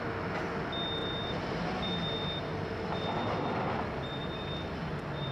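Distant Cessna 208 Grand Caravan's Pratt & Whitney PT6A turboprop running as the aircraft rolls out after touchdown, a steady engine rumble with a low hum. A high beep repeats about once a second from about a second in, like a vehicle's reversing alarm, and a short louder rush of noise comes about three and a half seconds in.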